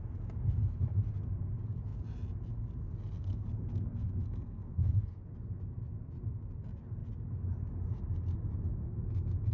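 Car cabin noise while driving: a steady low road rumble from engine and tyres, with a brief thump about four and a half seconds in.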